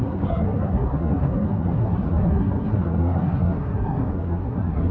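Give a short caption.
Soccer pitch ambience: a steady low rumble with faint, distant players' voices.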